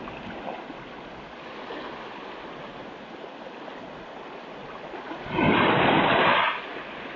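Small sea waves washing onto a stony beach: a faint, steady wash, then one much louder surge of water about five and a half seconds in that lasts about a second.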